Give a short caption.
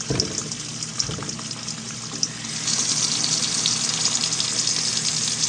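Kitchen tap water running into a stainless steel bowl of soapy water and sponges.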